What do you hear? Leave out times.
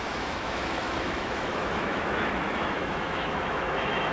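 Airbus A330-323 airliner's Pratt & Whitney PW4000 turbofans passing at the runway.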